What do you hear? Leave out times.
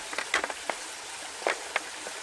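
Wood fire crackling in a small box-type camp stove.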